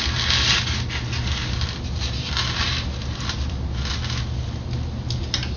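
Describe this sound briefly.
Styrofoam block rubbing and scraping on a hot-wire cutter table in irregular strokes as it is pushed through the wire, which is slowed by a thick Elmer's glue joint. A steady low hum runs underneath.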